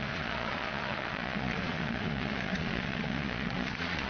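Steady crowd din in an ice hockey arena during play, an even continuous noise with no single event standing out.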